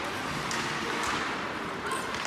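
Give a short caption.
Ice hockey play: scattered sharp clacks and knocks of sticks and puck.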